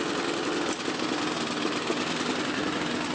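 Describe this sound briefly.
Self-propelled lawn mower's single-cylinder Briggs & Stratton petrol engine running steadily. It runs a little rough, a sign that it needs a service.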